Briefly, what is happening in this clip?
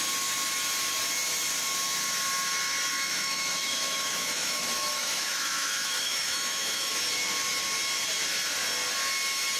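Twin-blade circular sawmill running and sawing a spruce log, a loud steady noise of spinning blades and machinery.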